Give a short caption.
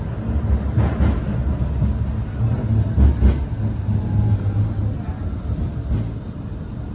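Tram running along the track, heard on board.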